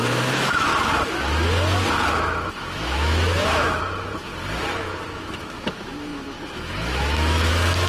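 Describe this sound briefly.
Mitsubishi Pajero Mini's small 660 cc engine revving in about six separate bursts, the pitch climbing in each one before it drops back. The vehicle is bogged down in deep mud and is trying to drive out.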